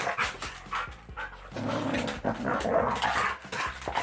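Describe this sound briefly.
Two dogs play-fighting: irregular barks and growls amid scuffling and clicks of bodies and paws.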